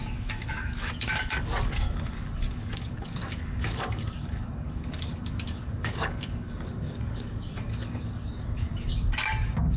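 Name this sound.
car jack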